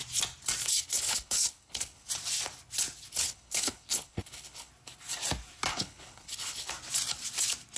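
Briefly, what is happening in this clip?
A tarot deck being shuffled by hand, a quick, irregular run of card flicks and taps, with cards dealt down onto a wooden table.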